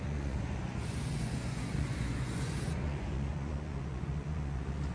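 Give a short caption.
Steady low drone of an engine running.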